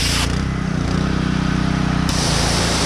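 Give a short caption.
Pressure washer running, its jet hissing as it blasts the scales off a shad, over a steady motor hum.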